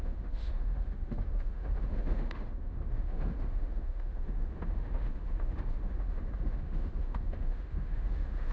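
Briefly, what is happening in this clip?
Chevy Silverado 4x4 pickup driving slowly over a rough, rocky dirt road, heard from inside the cab: a steady low rumble of engine and tyres on gravel, with scattered knocks and rattles from the bumps.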